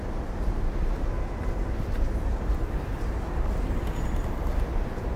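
Steady city traffic noise: a continuous low rumble of cars and buses on a busy road.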